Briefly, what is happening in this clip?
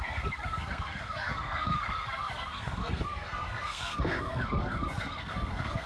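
Several emergency sirens sounding at once, their quick rising-and-falling tones overlapping, over a loud low rumble.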